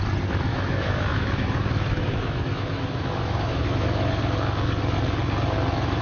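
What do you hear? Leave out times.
Engine idling steadily.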